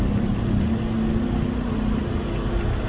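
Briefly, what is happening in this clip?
Car driving on a highway: a steady rumble of engine and tyre noise.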